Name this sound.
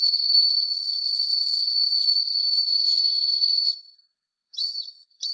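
whistle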